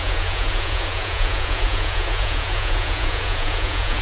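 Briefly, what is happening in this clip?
Loud steady static hiss with a low hum beneath it.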